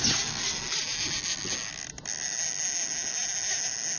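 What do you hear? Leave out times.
Fishing reel ratcheting in several long stretches broken by short pauses.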